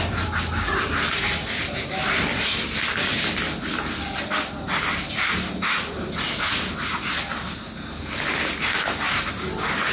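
A cloth duster rubbing across a chalkboard in repeated faint, scratchy strokes, wiping off chalk writing, with a short lull past the middle.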